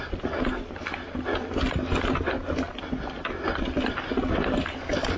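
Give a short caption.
Mountain bike clattering over rocky singletrack: tyres crunching and bumping over rock and dirt, with the bike's chain, frame and fork rattling and sharp knocks on each hit.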